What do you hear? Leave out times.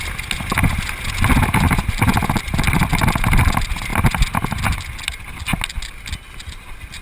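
Mountain bike riding fast down a dirt and gravel trail: the bike rattles, with frequent sharp clicks and knocks over bumps and tyres crunching, plus rushing noise.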